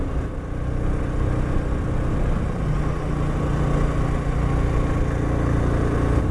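TVS Apache RTR 160's single-cylinder four-stroke engine running under load on an uphill hairpin road, its note getting stronger about two and a half seconds in, with a steady rushing noise over it.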